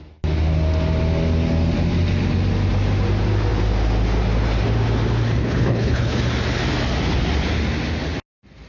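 Heavy trucks driving past close by on a rain-soaked road: a deep diesel engine drone with tyres hissing through standing water. It starts about half a second in and cuts off suddenly near the end.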